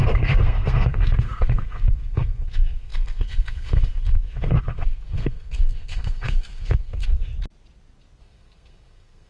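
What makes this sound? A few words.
footsteps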